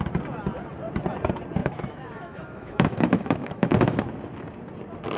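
Aerial fireworks going off in a rapid, irregular string of bangs and crackles. The bangs come thickest and loudest from about two and a half to four seconds in.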